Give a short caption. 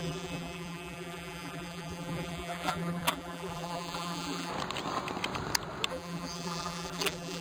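Radio-controlled P-47 Thunderbolt model plane's engine and propeller droning as it flies overhead, the level swelling and dropping as it passes.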